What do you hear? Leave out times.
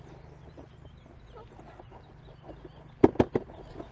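Hands working damp groundbait mixed with clay in a plastic bowl.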